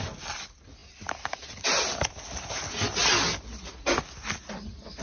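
Paper sleeves of old gramophone records sliding and rubbing against each other as the stack is flipped through by hand, in several short swishes, the loudest about one and a half and two and a half seconds in.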